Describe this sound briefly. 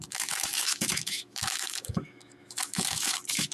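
Foil trading-card packs crinkling and rustling in bursts as they are picked up and handled.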